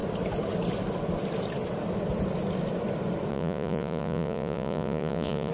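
Steady rushing of a fast river current around a small wooden boat, a low, even rumble of water with no breaks.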